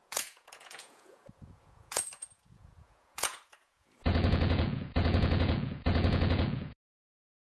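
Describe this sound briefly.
Air rifle shots.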